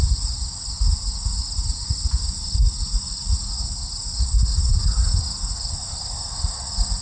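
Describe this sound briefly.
A steady, high insect chorus, with irregular low rumbling of wind buffeting the microphone coming and going over it.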